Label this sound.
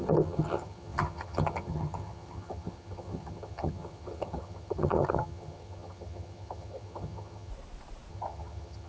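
boat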